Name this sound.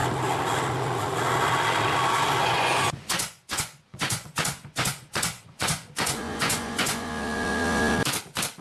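nail gun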